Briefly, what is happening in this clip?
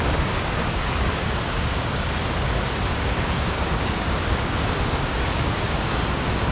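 Steady rushing of water from a waterfall and river, an even noise that never breaks or changes.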